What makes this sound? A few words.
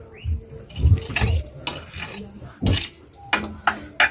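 fork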